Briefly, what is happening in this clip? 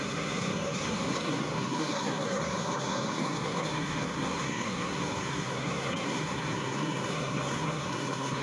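BCS 740 Power Safe two-wheel tractor running steadily, driving a 90 cm RollerBlade vegetation shredder through tall weeds.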